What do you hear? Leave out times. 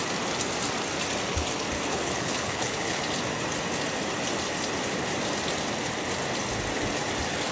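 Steady rainfall: an even hiss that holds at one level throughout.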